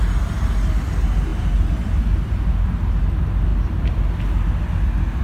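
Steady low rumble of road traffic, cars and trucks driving across the bridge close by.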